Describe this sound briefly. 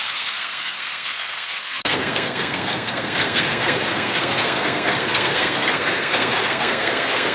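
Powerlooms running together.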